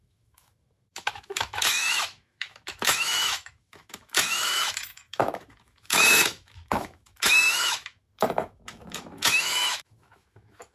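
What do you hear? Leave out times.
Power driver run in short bursts, spinning out the crankcase side-cover bolts of a Yamaha Moto-4 350 engine. It gives a few bursts early on.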